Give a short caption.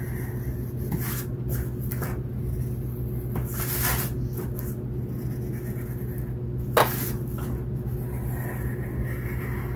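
Pencil scratching on paper in short, faint strokes as outlines are traced over, over a low steady hum.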